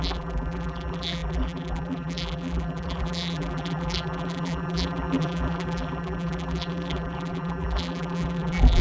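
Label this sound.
bird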